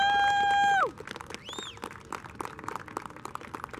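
A loud, high cheering 'woo' from one person, sweeping up and held for about a second before dropping off, then a short high whoop and scattered hand clapping.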